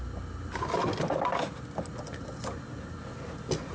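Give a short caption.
Handling noise on a workbench as a cord and parts are moved about.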